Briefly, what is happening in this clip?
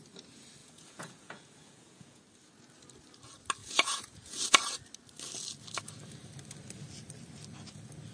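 Kitchen knife chopping an onion on a wooden cutting board: a few light taps.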